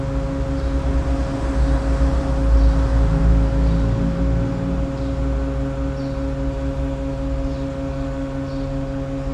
Ptuj, Slovenia - air-conditioning fan
air-conditioning fan on the outside of a building on a pedestrian walkway in ptuj
19 June 2012